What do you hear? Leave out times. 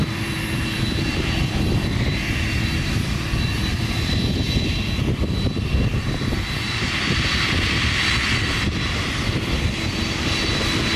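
Airplane engines running.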